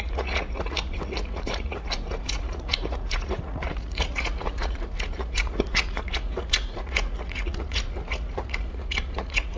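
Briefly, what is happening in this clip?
Close-miked eating of cooked whole octopus: biting and chewing the tentacles, with dense wet mouth clicks and smacks throughout, over a steady low hum.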